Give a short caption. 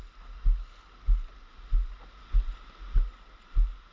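Wading through shallow surf.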